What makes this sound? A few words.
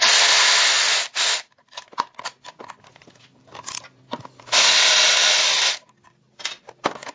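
power tool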